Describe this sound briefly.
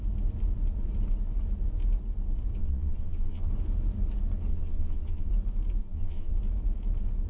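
Chevrolet V8 car cruising on a gravel road: a steady low rumble of engine and tyres on gravel, with occasional faint ticks.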